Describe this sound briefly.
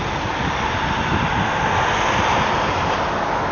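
Road traffic on a roundabout.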